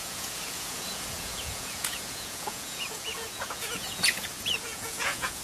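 Chickens clucking: a scatter of short calls, the loudest about four seconds in.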